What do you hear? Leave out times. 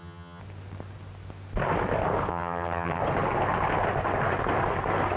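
A steady low hum with a few faint clicks.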